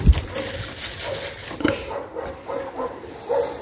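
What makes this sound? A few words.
dog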